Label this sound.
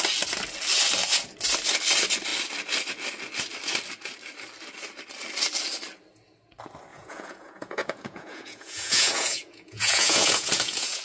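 crinkling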